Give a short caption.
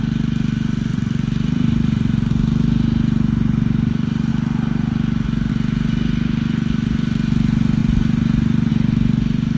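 Small gas engine of an Earthquake tiller running steadily under load while pulling a hiller attachment down a potato row.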